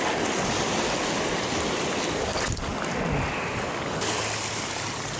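Sea waves washing against shoreline rocks, with wind noise on the microphone.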